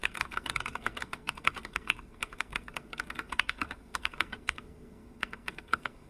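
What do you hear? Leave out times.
Continuous typing on a Discipline 65 mechanical keyboard fitted with 67 g Durock T1 tactile switches, in a wooden case: a dense run of key clicks and clacks with a few brief pauses.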